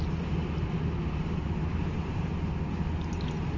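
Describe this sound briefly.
Steady low drone of a heavy truck's engine and road noise heard inside the cab of a Renault Magnum tractor unit cruising on a motorway at about 88 km/h.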